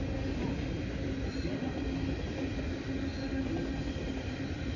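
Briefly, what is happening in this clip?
Freight cars of a long mixed train (tank cars, covered hoppers, gondolas and autoracks) rolling slowly past close by: a steady rumble of steel wheels on rail with a constant low hum.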